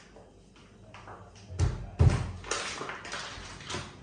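Two dull thumps about half a second apart, then rustling and scraping, as a soft mascarpone dough is pressed and handled on the work surface during kneading.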